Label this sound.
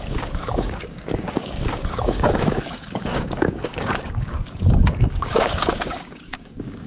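fish splashing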